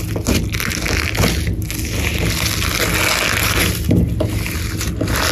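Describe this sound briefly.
Glossy slime mixed with clay and glitter being squished and kneaded by hand in a glass dish.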